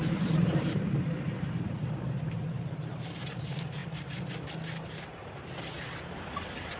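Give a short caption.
A wooden strip scraping and screeding wet cement mortar along a concrete mould, with a few light clicks.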